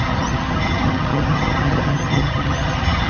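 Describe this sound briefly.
Approaching freight train's lead GE diesel locomotive.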